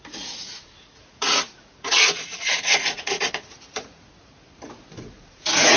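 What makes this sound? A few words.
trowel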